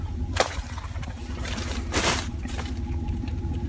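Pickup truck engine idling, a steady low hum heard inside the cab, with two brief rustles about half a second and two seconds in.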